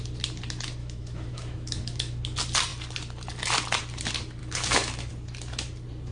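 Foil wrapper of a Pokémon Cosmic Eclipse booster pack crinkling and crackling as it is opened and handled, an irregular run of crackles with the loudest clusters in the middle and about four and a half seconds in.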